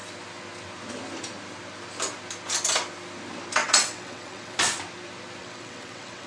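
Crockery and cutlery clinking in the kitchen: about half a dozen sharp clinks between two and five seconds in, over a steady low hum.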